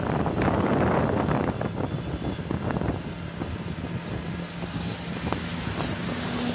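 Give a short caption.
Open-sided auto-rickshaw's engine running steadily while riding, with wind buffeting the microphone.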